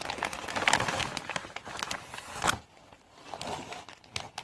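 A hand rummaging inside a plastic crisp packet of Popworks popped crisps, the packet crinkling and crackling, dying down about two and a half seconds in as a crisp is pulled out.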